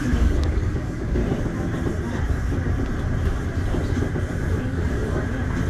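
Daegu Metro Line 3 straddle-beam monorail train running at speed, heard from inside the car: a steady low rumble of its rubber-tyred running gear on the elevated guideway, with a faint motor hum.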